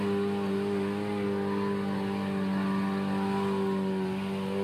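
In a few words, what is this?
car engine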